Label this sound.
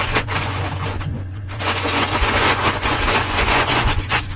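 plastic bag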